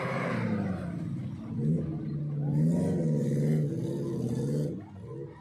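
Off-road vehicle's engine running and revving up and down under load, its pitch rising and falling, then easing off near the end.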